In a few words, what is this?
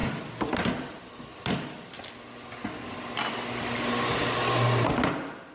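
hammer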